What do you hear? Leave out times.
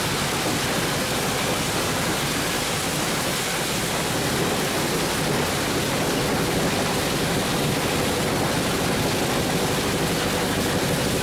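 Scrap-metal shredder line running, with scrap fed in on the infeed conveyor: a steady, dense noise with no distinct strokes.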